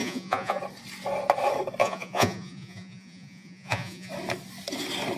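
Hard plastic handling sounds: a handheld two-way radio and its desktop charging cradle being moved and fitted together, with several light clicks and knocks amid rubbing and scraping.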